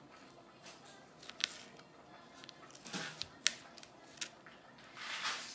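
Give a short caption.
Small kitchen knife slicing a raw carrot into thin planks on a cutting board.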